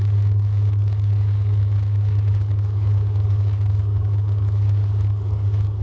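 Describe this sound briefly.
DHC-8-Q400's Pratt & Whitney PW150A turboprop and six-bladed propeller heard from inside the cabin: a loud, steady low drone with rushing airflow noise, the airliner on approach with its landing gear extended.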